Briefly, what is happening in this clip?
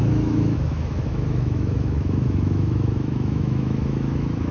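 Street traffic of cars and motorbikes passing on a busy road, with a steady engine rumble.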